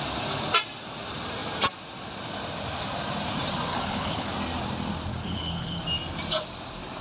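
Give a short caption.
Heavy diesel trucks running and driving past, a steady engine drone, broken by about six short sharp bursts spread through it.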